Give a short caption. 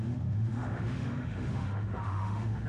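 Several stock-car engines running loudly around a dirt track, a continuous low drone with rising and falling revs, over voices from the crowd close by.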